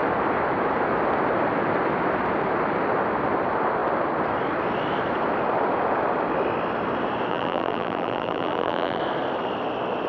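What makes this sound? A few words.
ultralight aircraft engine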